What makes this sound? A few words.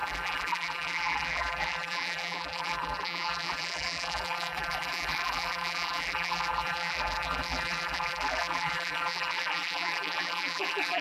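wind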